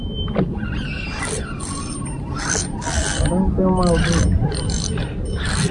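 Fishing reel being wound in against a hooked fish: mechanical clicking and whirring in irregular spells, heaviest in the middle and near the end. A short voice sound breaks in about three and a half seconds in.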